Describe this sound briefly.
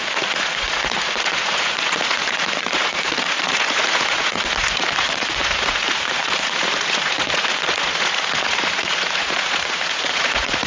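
Steady rain, with many separate drops hitting a surface as sharp little taps.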